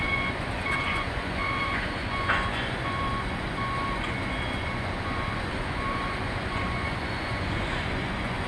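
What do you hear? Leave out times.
Backup alarm on a John Deere Swing Loader beeping repeatedly as the machine reverses, over a steady rumble of engine and wind noise.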